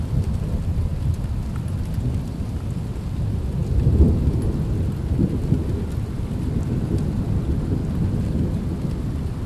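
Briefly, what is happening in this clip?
Thunder rolling.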